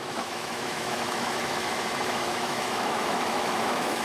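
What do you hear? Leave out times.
Small Craftsman (Atlas-type) metal lathe running steadily, its four-jaw chuck spinning while a starter drill in the tailstock chuck drills into the workpiece.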